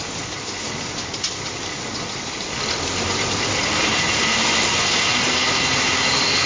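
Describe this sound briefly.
Trailed John Deere 360 combine harvester running while threshing: a steady mechanical clatter and rumble from its drives and augers, over the hum of the pulling tractor's engine.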